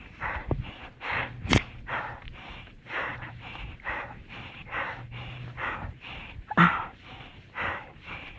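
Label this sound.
breathing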